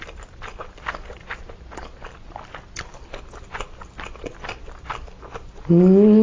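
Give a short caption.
A person chewing a mouthful of basil pesto pasta with shrimp close to the microphone: a steady run of small mouth clicks.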